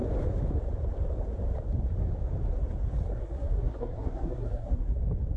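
Seawater surging and sloshing between concrete breakwater tetrapods, with a steady low wind rumble on the microphone.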